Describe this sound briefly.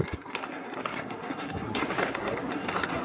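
Wind buffeting the microphone while a mountain bike rattles and knocks over a rough dirt trail, with sharp clatters from the frame and parts on bumps.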